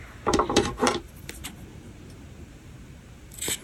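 Mostly near silence, broken by a few faint, short handling sounds about half a second to a second in and another near the end, as small scissors are brought to trim a yarn tail.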